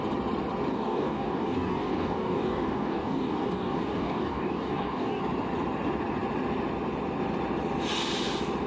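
Freight train rolling through a grade crossing, its wheels running on the rails in a steady rumble. A brief sharp hiss cuts through about seven and a half seconds in.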